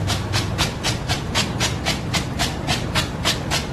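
Fine-mist pump spray bottle of Ulta dewy setting mist pumped rapidly, a quick even run of short hissing sprays at about four a second that stops near the end.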